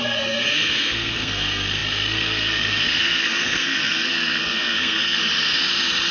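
Modified pulling tractor's engine at full power, hauling the weight sled down the dirt track. The engine note rises as it launches, and a high whine climbs in the first second and then holds.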